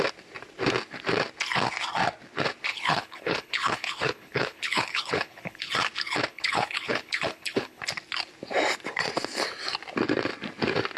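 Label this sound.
ice eating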